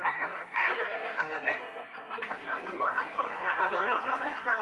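Several people's voices talking over one another in unintelligible chatter.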